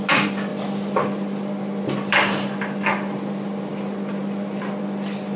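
A few light knocks and clicks of small plastic toy caps being handled and set down on a wooden table, the two sharpest about half a second and two seconds in, over a steady low hum.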